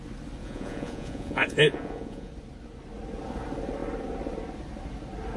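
Steady low rumble and hum inside a parked car's cabin, with a faint higher hum joining about halfway through.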